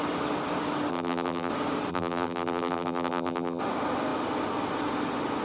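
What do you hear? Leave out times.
Steady, loud machinery noise with a constant hum.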